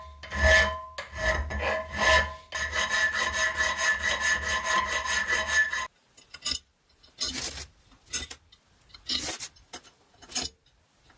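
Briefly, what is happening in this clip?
Hand file scraping across the edge of a leaf-spring steel knife blank clamped in a vise.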